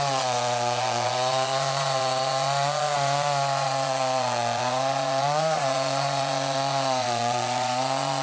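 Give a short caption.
Two-stroke chainsaw cutting through a coconut palm trunk.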